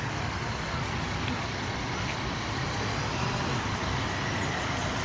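A line of cars driving past on a road: a steady rumble of engines and tyres.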